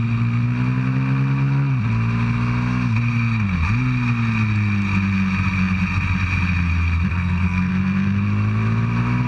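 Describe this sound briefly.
190cc pit bike's single-cylinder four-stroke engine revving up and down as it is ridden hard around the track. The pitch swells and falls repeatedly.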